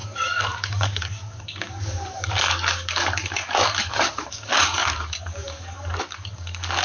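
Plastic crinkling and rustling, irregular and repeated, from a baby-wipes pack and disposable diaper being handled during a diaper change, over a low steady hum.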